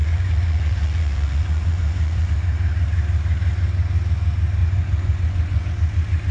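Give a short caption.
Amtrak Empire Service passenger train running past the platform.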